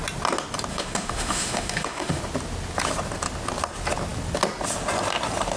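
A string of irregular sharp clicks and taps as fingers press and fiddle the 2017 iMac's memory access door back into its slot in the aluminium back panel.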